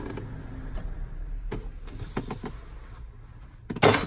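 A low steady hum with a few light clicks, ending in a sudden loud clunk: the EZ Lock wheelchair docking latch releasing after Release is tapped in its app.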